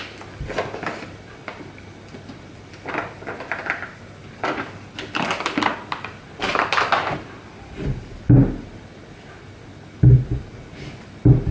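A paper packet rustling in short bursts as cornstarch is shaken out of it over a ceramic bowl, then three dull knocks of a metal spoon and bowl as the melted gummy-bear slime is stirred.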